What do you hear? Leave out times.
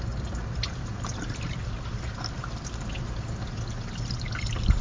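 Engine coolant trickling and dripping out of the loosened thermostat housing of a 2013 Chevy Spark's 1.2-litre engine as the system drains a little at a time.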